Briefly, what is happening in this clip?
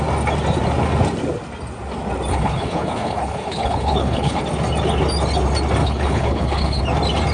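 Heavy diesel machinery, a Shantui crawler bulldozer, running steadily and loud.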